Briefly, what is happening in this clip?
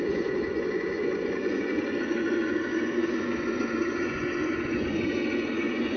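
Simulated truck diesel engine sound from a Beier USM-RC-2 sound module, played through the speaker of an RC scale MAN KAT1 8x8 truck as it crawls along.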